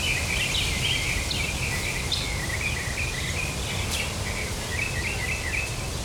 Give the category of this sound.
Sound effects > Natural elements and explosions